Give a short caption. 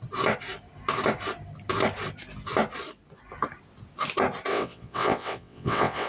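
Kitchen knife cutting shallots and garlic on a cutting board: single cuts at irregular intervals.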